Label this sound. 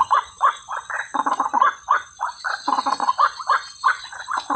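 waterhen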